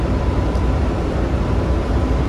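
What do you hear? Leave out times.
Cruise ship machinery running with a steady low rumble and a faint, steady high hum.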